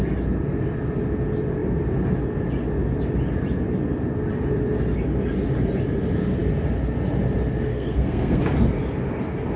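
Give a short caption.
Steady rumble and rail noise of a c2c electric train running at speed, heard from inside the carriage.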